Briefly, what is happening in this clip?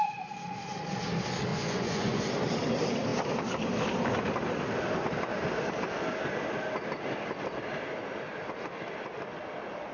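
Narrow-gauge steam locomotive 99 6101 working a train past.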